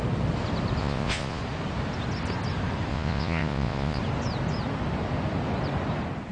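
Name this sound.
baseball bat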